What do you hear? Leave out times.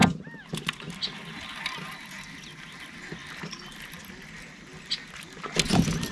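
Fishing reel being cranked to retrieve a buzzbait, a faint steady whir broken by scattered clicks and knocks.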